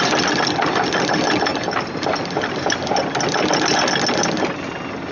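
Anchor chain paying out over the bow, a fast, dense metallic rattle that eases off near the end.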